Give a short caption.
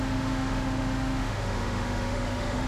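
Boat engine running steadily under way.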